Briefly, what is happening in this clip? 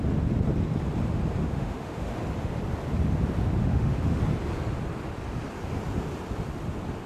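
Wind buffeting the microphone outdoors.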